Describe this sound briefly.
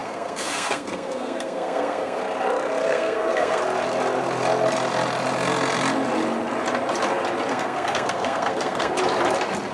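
O scale model train running along the track: a steady electric motor whir with wheels ticking over the rails.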